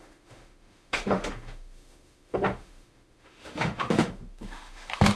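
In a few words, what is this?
knocking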